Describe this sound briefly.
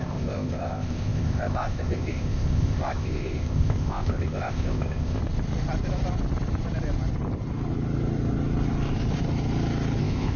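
Motorcycle engine running steadily while the bike is ridden along a road, with wind noise on the microphone.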